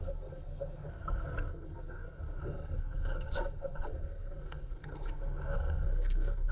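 Outrigger fishing boat on open water: a steady low rumble with a faint hum, water slapping against the hull, and scattered small knocks.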